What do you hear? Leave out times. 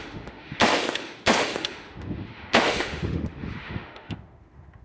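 LWRC IC-DI 5.56 AR-15 with a Muzzle Thumper muzzle device firing semi-automatic shots in quick strings, each crack with a short echoing tail.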